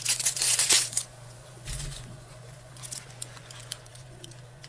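Packaging rustling and crinkling as it is handled for about a second near the start, then a soft thump about two seconds in and a few light clicks.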